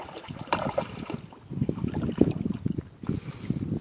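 Handling noise close to the microphone: a run of irregular light clicks and knocks, with a brief patch of hiss near the end.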